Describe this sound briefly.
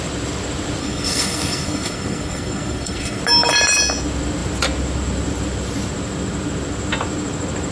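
A few scattered metallic clinks and knocks of hand tools against metal.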